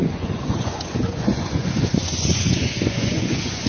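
Wind buffeting the phone's microphone in an uneven, gusty rumble. A brief higher hiss joins it a little past halfway.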